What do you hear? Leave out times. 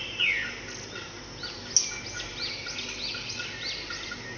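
African grey parrot chirping.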